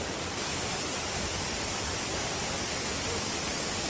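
Steady rush of running water, an even, unbroken noise.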